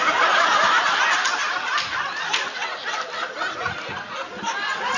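Live audience laughing in response to a stand-up punchline, loudest at the start and slowly dying down.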